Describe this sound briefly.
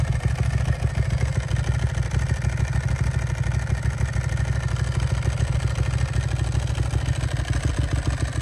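Ducati 1198S's 1198 cc Testastretta Evoluzione L-twin idling steadily through Termignoni Titan slip-on silencers with the dB killers removed, a loud, deep, pulsing open-exhaust idle.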